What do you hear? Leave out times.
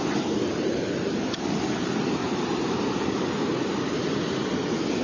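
Steady rushing of water pouring through the sluice gates of a river weir, an even noise that holds at a constant level.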